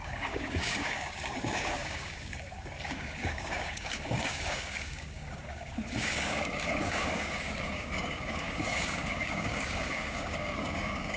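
Small splashes and water lapping at the surface as a shoal of small fish snaps at floating bread beside a boat, heard over a low steady hum.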